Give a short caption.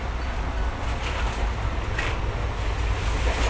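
Passenger train running, heard from inside the coach: a steady low rumble and wheel noise, with a few sharp clacks of the wheels over the rail joints.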